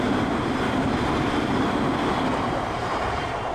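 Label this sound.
train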